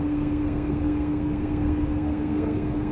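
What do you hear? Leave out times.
Yurikamome 7300-series rubber-tyred automated guideway train running between stations, heard from inside the car: a steady hum at one unchanging pitch over a low rumble from the tyres and guideway.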